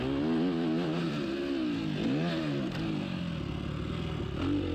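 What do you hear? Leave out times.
Motocross dirt bike engine heard from on the bike, revving up and dropping back over and over as it accelerates, shifts and slows along the track.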